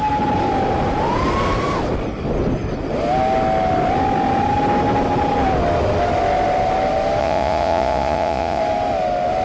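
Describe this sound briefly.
A 5-inch FPV quadcopter's four brushless motors (T-Motor F40 II 2400kv on DAL 5060 props) whining at several close pitches that shift together with throttle, over wind rush on the onboard camera.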